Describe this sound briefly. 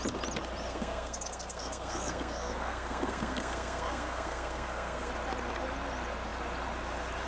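Steady outdoor hiss over a constant low hum, typical of an old camcorder's microphone outdoors.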